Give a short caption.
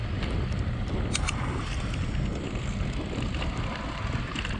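Wind buffeting the microphone of a mountain bike moving at speed, with sharp rattles and knocks from the bike jolting over rough ground.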